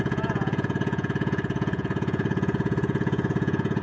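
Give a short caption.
Motorized outrigger boat's engine running steadily under way.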